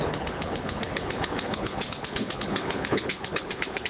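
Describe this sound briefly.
A freight train's tank cars rolling past.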